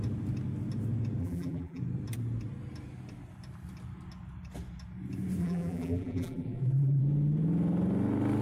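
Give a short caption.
Dodge Charger R/T's 5.7-litre HEMI V8 with its mid-mufflers deleted and resonators kept, heard inside the cabin.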